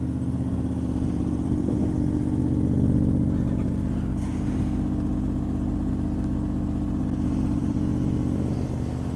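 A vehicle engine idling steadily at close range, an even low hum that holds without revving.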